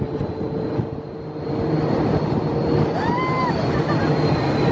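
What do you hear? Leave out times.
Test Track ride vehicle running at speed, with a steady rumble and wind rushing past the microphone.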